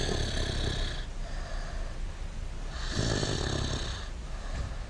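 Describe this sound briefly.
A man snoring in his sleep, lying on his back with his mouth open.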